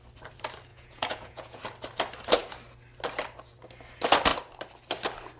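Plastic dog puzzle toy clicking and clattering as its sliders, lids and pegs are nosed, pawed and pushed: a string of irregular sharp knocks, loudest in a quick cluster about four and a half seconds in.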